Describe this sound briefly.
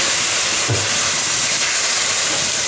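Milk being poured into a hot, empty iron kadai, sizzling as it hits the metal. The loud hiss starts suddenly and slowly dies down as more milk goes in.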